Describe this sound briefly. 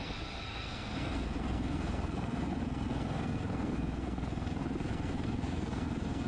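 A CMV-22B Osprey tiltrotor's turbine engines and rotors running: a heavy, low, steady noise that cuts off abruptly part-way through, leaving a steady high turbine whine over a hiss.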